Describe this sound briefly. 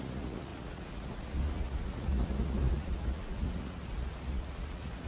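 Heavy rain falling steadily, with rolling thunder.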